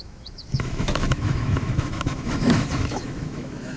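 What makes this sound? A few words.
outdoor noise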